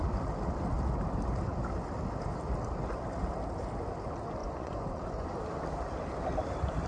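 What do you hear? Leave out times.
Wind buffeting the microphone over sea water lapping against a concrete seawall.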